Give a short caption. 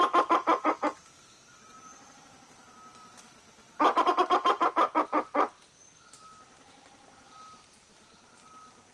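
Grey peacock-pheasant calling.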